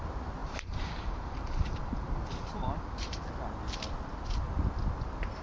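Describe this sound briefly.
A golf iron striking the ball on a fairway shot.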